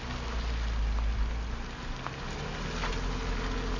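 Jeep Wrangler engine running low and steady as it crawls through slick, slimy mud, with scattered small clicks and crackles over the rumble.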